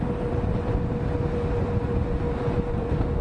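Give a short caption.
Onboard sound of a diesel motorcycle riding at steady road speed: the engine running under heavy wind rush, with a steady whine.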